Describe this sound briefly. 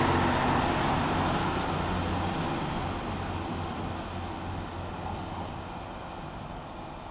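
Northern Rail Class 150 diesel multiple unit running away along the line, its engine hum and wheel rumble fading steadily as it recedes.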